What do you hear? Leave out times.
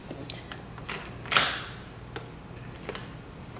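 Scattered clicks and knocks from a back door's brass knob and latch being handled as the door is worked open.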